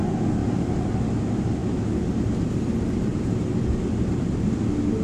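Steady cabin noise of an airliner taxiing: a low rumble from the idling jet engines and the rolling aircraft, with the even hiss of the cabin air conditioning.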